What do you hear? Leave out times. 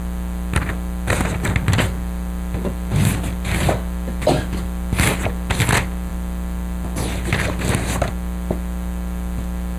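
Steady electrical mains hum.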